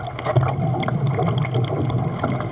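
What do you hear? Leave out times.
Water washing and splashing along a Hobie catamaran's hull as it sails slowly, with wind on the microphone. Scattered short knocks come through the hull, and the wash surges louder now and then.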